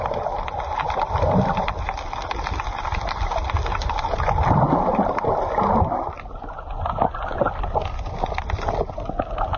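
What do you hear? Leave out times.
Water and bubbles gurgling, picked up by a camera held underwater and heard muffled, with dense crackling and many small knocks from the swimmer's movements.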